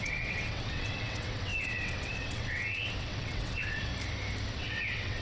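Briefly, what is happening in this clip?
Birds chirping and singing over and over in short rising notes and quick trills, above a steady low hum.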